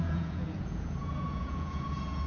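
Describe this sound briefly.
Outdoor football kickabout: players' distant shouts and calls, with a few sharp thuds of the ball being kicked, over a steady low hum.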